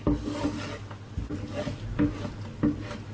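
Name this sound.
frying pan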